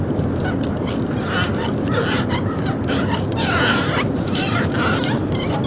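Short, scattered bird calls, typical of waterfowl, over a steady background of wind and water noise.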